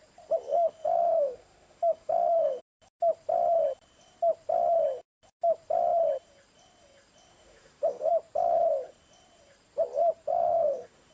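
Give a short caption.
Spotted dove cooing.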